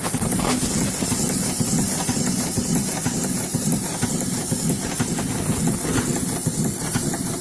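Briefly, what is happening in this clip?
Scale model of a reversing steel mill steam engine running under low pressure.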